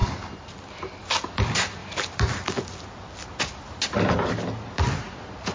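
Basketball bouncing on a paved driveway as it is dribbled, a sharp bang with each bounce at irregular spacing. A brief scuffing noise comes about three and a half seconds in, and the loudest hit comes about four and a half seconds in.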